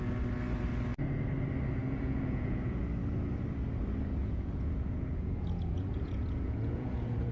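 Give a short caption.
Snowmobile engine running under way, heard from the passenger seat.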